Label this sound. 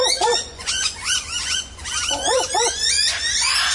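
owl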